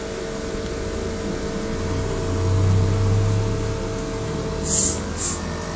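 Steady electrical hum of aquarium equipment running. A low rumble swells and fades in the middle, and two short high hisses come near the end.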